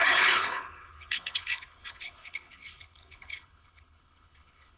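A short scrape of metal on metal, then a run of small clinks and taps as a steel protractor is set against a bent steel test piece on a steel welding table to check the bend angle. The clinks stop about three and a half seconds in.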